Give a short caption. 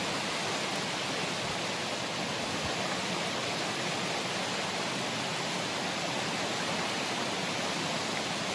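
Ariake Falls, a waterfall, sending down an even, unbroken rush of falling water that holds at the same level throughout.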